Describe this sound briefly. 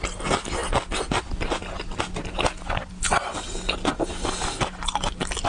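Close-up eating sounds: chewing and biting on spicy marinated shrimp, with dense wet mouth clicks and smacks throughout. A steady low hum sits underneath.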